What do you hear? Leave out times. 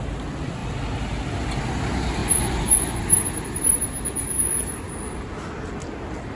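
Street traffic: a steady rumble of cars driving past.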